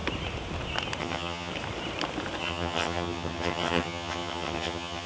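Cheese cubes being added by hand to a pan of potatoes and gravy on a camp stove: scattered light clicks and taps over a faint steady background hiss.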